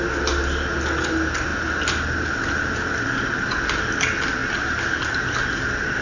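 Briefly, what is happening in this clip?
Eating by hand: soft chewing and mouth sounds while ghee-fried paratha with chili chicken is eaten.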